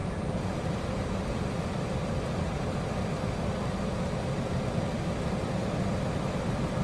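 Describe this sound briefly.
Diesel locomotives of an approaching BNSF freight train, a steady low rumble from the engines that holds level throughout.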